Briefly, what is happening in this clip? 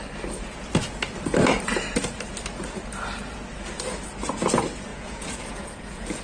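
Hands handling insulated electrical wires and plastic light-switch plates on a tabletop: scattered rustles and light clicks.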